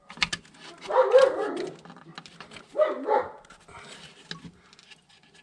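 A few short pitched animal calls, the loudest about one and a half seconds in, with scattered light clicks between them.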